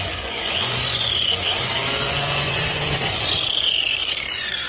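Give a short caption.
Angle grinder with a flap disc sanding the edge of the speaker cutout in a wooden subwoofer box.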